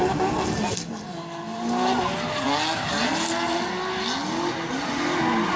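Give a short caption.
Drift cars on track: engines revving up and down in quick, repeated swings over a steady screech of sliding tyres.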